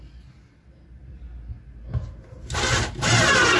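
Cordless drill driving a screw through a steel drawer slide into wood, running in two spurts in the second half, the second louder and ending abruptly.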